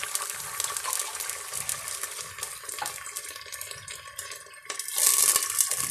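Water poured from a glass into hot oil in an aluminium pressure cooker, splashing and sizzling. The sizzle fades, then about five seconds in a second glassful goes in with a louder splash.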